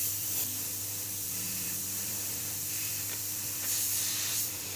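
An airbrush spraying paint in two short bursts of air hiss, at the start and again about four seconds in, as fine highlights are laid on. A steady low hum runs underneath.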